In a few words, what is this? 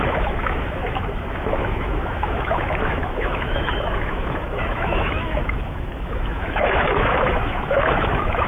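water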